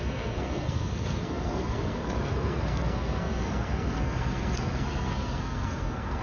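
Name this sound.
traffic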